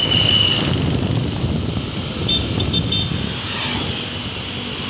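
Yamaha Jupiter MX motorcycle's single-cylinder four-stroke engine running steadily while riding, mixed with wind rumbling on the phone's microphone. A few short high chirps sound about halfway through.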